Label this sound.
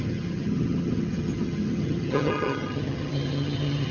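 motor scooter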